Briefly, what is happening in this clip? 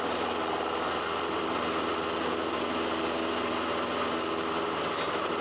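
Light aircraft's engine and propeller droning steadily, heard inside the cabin.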